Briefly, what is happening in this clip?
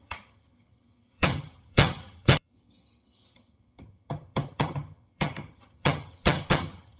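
A small hammer drives short nails into the kit's soft wooden pieces.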